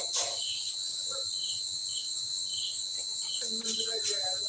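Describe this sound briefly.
Night insect chorus: crickets trilling steadily.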